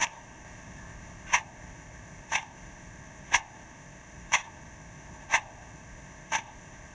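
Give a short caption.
Sharp, regular ticks.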